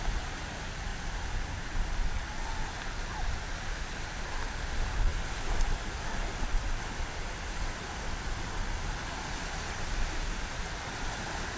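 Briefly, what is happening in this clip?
Beach ambience: surf washing ashore and wind buffeting the microphone in a heavy, uneven rumble, with faint distant voices.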